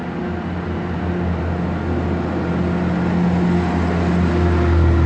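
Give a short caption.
Class 165 diesel multiple unit departing. Its diesel engines drone as it pulls away and passes close, together with wheel and rail noise.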